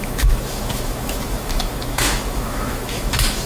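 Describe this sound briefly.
Baseball cards being handled and sorted at a table: about five sharp clicks and knocks at uneven spacing as cards are flicked through and stacks tapped down, the first two the loudest, with a dull thump under them.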